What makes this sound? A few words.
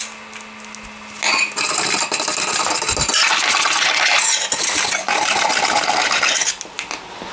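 wire brush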